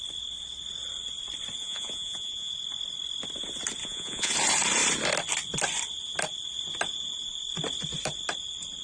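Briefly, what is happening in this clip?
Crickets trilling in one steady, unbroken high-pitched tone.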